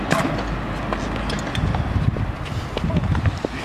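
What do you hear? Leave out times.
Stunt scooter wheels rolling over concrete skatepark ramps, with repeated sharp clacks as the scooter lands and its deck and wheels strike the concrete.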